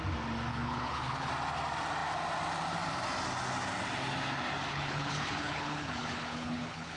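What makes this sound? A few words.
car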